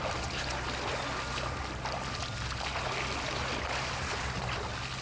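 Sea water lapping and trickling among shore rocks, with many small splashes, over a low steady hum.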